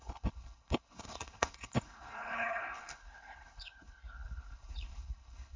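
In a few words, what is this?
animal call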